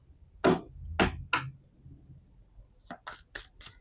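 Tarot cards being handled and shuffled: three sharp card snaps in the first couple of seconds, then a quick run of small card clicks near the end as shuffling gets going.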